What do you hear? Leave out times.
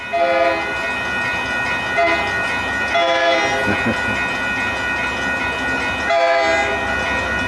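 A diesel locomotive's horn sounds a series of about six short blasts as a commuter train approaches, while a railroad crossing bell rings.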